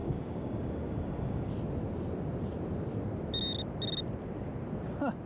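Handheld metal-detecting pinpointer giving two short high beeps in quick succession about two-thirds of the way in, signalling a target in the sand, over a steady hiss of surf and wind. A brief rising sound comes shortly after the beeps.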